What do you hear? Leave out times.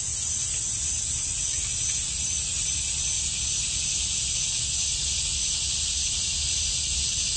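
Steady hiss over a faint low rumble, with no distinct event.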